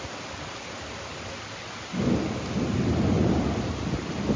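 Driving rain hissing steadily. About two seconds in, a roll of thunder breaks in suddenly and rumbles on, loudest about a second after it starts.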